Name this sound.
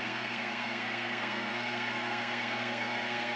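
metal lathe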